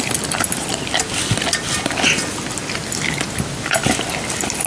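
A dog eating a pumpkin muffin from a bowl: quiet, irregular biting and chewing clicks and smacks.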